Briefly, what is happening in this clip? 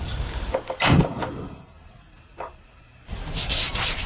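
Kitchen handling sounds: a wooden rolling pin rolling and rubbing over soft dough on a wooden table, a sharp knock.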